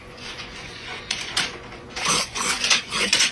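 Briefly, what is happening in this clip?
A black dog nosing and licking at a person's fingertips close to the microphone.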